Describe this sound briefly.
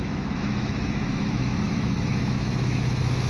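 Freight train passing, led by a GP38-2 and two SD70MAC diesel-electric locomotives.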